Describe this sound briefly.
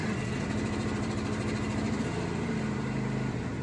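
John Deere D155 riding mower's V-twin engine, cold-started on full choke.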